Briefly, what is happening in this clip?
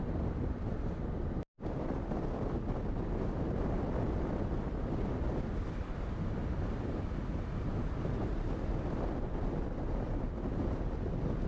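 Wind buffeting the microphone while riding a Yamaha Ténéré 700 motorcycle, with its parallel-twin engine running underneath at steady road speed.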